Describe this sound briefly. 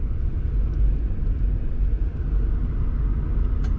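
Steady low road and engine rumble heard inside a vehicle's cab as it drives on a snow-packed road.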